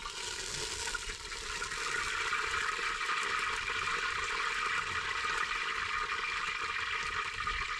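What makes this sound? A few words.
water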